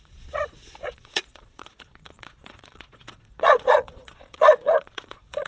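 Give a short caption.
A dog barking: a couple of single barks.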